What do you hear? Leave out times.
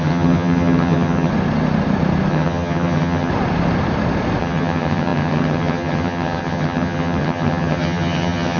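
A train running on the track.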